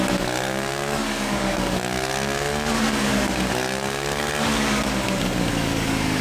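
50cc GY6 scooter engine blipped up and down several times through a cheap aftermarket muffler, with a few sharp pops from the exhaust. About five and a half seconds in it settles to a steady run.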